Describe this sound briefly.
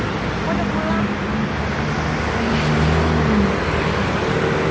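Steady road traffic noise along a city street, with indistinct voices mixed in.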